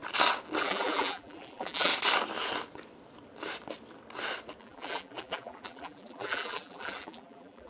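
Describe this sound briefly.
Close-miked slurping and chewing of Buldak spicy stir-fried ramen noodles, in a series of short noisy bursts.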